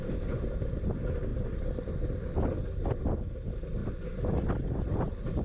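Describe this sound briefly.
Strong wind buffeting the microphone on a small boat in choppy water, a steady deep rumble broken by irregular knocks and slaps.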